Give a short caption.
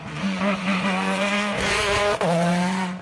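Racing car passing close at full throttle.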